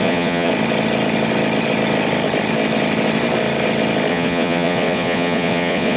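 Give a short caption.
Two-stroke chainsaw engine running steadily at high revs.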